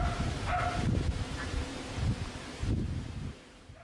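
A dog barking: two short barks in the first second and a fainter one a little later, over a low irregular rumble. The sound fades out near the end.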